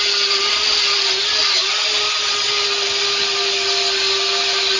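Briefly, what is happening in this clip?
Electric angle grinder cleaning paint and rust off a steel bar before welding: a steady motor whine with a grinding hiss.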